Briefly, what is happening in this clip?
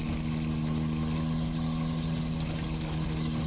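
Vehicle engine running steadily under load as it climbs a gravel track, heard from on board.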